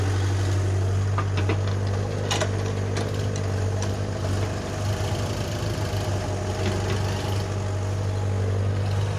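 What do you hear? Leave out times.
Diesel engines running steadily: a Caterpillar tracked excavator working its boom and bucket to load soil, with farm tractors running alongside.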